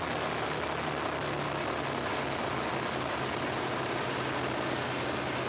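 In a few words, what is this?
aircraft engine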